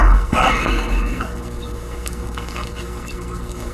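A coffee mug being handled during a tasting: one light knock near the start, then a brief soft sip of under a second, followed by quiet room tone.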